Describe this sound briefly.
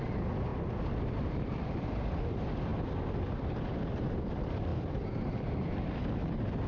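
Wooden roller coaster train running at speed, heard from the front row: a loud, steady rumble and clatter of the wheels on the wooden track, with wind on the microphone.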